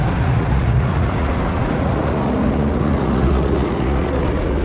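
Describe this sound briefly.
Street traffic with a vehicle engine running close by: a low engine note that shifts in pitch over a steady wash of road noise.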